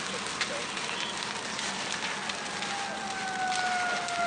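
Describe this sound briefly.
A fully involved wood-frame house fire crackling, with many sharp pops throughout.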